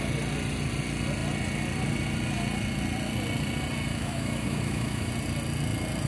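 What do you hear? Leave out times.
A small engine running steadily with a low hum, with people's voices over it.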